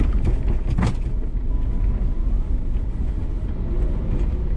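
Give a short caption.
Ford Bronco driving off-road: a steady low engine-and-drivetrain rumble.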